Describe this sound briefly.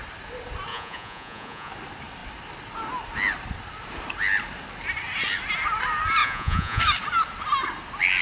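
A flock of gulls calling faintly.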